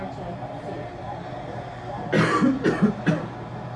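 A person coughs in a short run of three or four quick coughs, starting a little past halfway, over a low murmur of room sound.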